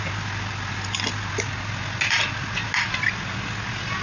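A few sharp clicks and knocks from a china plate and wooden chopsticks being handled and set down on a kitchen counter, the loudest about three seconds in, over a steady low hum.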